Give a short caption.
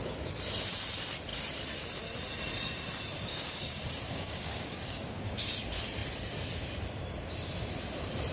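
Freight train's enclosed autorack cars rolling past with a steady rumble, their steel wheels squealing in thin high-pitched tones against the rails on the curve.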